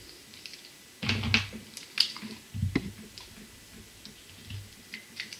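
Whiteboard markers being handled and drawn with: a few short clicks and scrapes as markers are swapped and a felt-tip marker rubs on the board, the largest a little over half a second in and around one and a half and two and a half seconds in.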